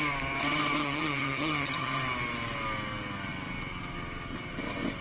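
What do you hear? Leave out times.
2005 Kawasaki KX125 two-stroke single-cylinder dirt bike engine with an FMF shorty silencer, revving up and down with the throttle.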